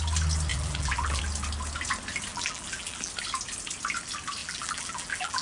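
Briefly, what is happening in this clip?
Water dripping from the rock roof of an old coal mine entrance into a shallow pool: many irregular drips falling in quick succession.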